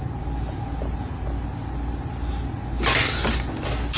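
Steady low hum for about three seconds, then a quick flurry of sharp clicks and rustles from hands working the fly in a fly-tying vise as a stick-on eye is put on.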